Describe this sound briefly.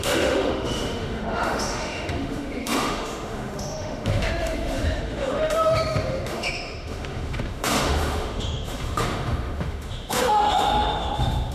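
Badminton rally in a large hall.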